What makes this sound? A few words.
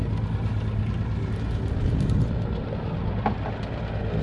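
boat engine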